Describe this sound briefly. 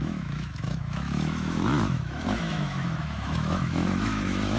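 Motorcycle engines in three short clips. First a sportbike engine running loud and close at speed.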